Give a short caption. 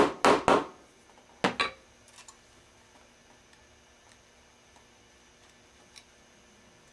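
A hammer driving a tack through a leather saddle string into the saddle.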